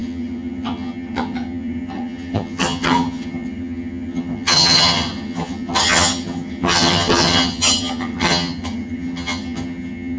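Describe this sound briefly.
Sharp metallic clanks and knocks in several clusters as an aluminium plate is slid, shifted and seated against the clamping fingers of a sheet-metal brake, with quieter stretches between them.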